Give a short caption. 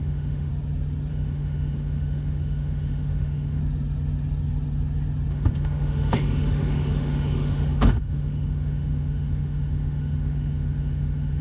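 Steady low drone of a diesel running in a parked semi truck's cab.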